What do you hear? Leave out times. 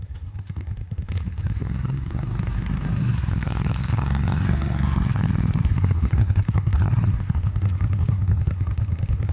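Kawasaki Brute Force 750 ATV's V-twin engine revving up and down as the quad works its plow through packed snow.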